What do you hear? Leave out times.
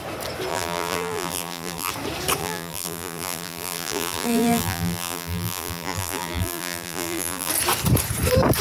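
Blanket fabric rustling and rubbing against a phone's microphone.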